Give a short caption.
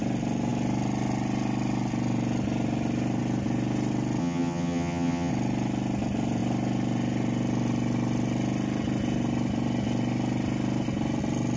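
A motor on the boat runs steadily at a constant speed, a loud unbroken hum that does not change through the whole stretch.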